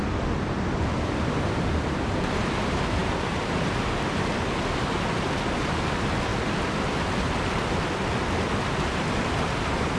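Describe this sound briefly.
A small, rocky mountain stream rushing over boulders and little cascades, a steady full hiss of water.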